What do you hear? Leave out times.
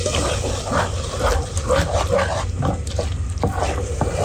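A spoon stirs hazelnuts through hot, bubbling caramel in a pan for hazelnut halva, scraping and clicking against the pan over a light sizzle.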